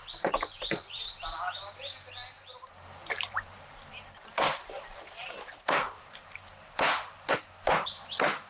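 Large knife chopping a seer fish into steaks on a wooden cutting board: about ten sharp strikes, spaced out at first and coming about two a second near the end.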